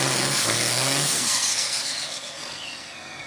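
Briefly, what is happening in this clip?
John Deere 5020 pulling tractor's diesel engine running at a steady low speed.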